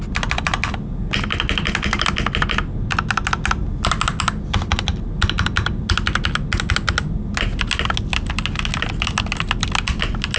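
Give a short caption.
Typing on a Keychron K4 v2 aluminium-frame mechanical keyboard fitted with pre-lubed Gateron G Pro Red linear switches: a fast, continuous run of keystrokes with a few brief pauses.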